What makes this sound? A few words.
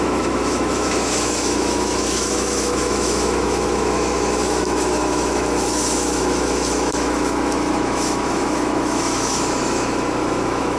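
machine hum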